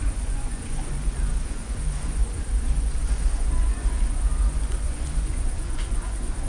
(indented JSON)
{
  "title": "Bredereiche, Fürstenberg/Havel, Deutschland - midnight, at the river Havel",
  "date": "2016-07-02",
  "description": "sounds of jumping fish, a distant party, people talking, church bells\n(Sony PCM D50, Primo EM172)",
  "latitude": "53.14",
  "longitude": "13.24",
  "altitude": "53",
  "timezone": "Europe/Berlin"
}